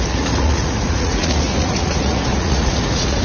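Pork sizzling on a grill: a steady hiss with faint scattered pops.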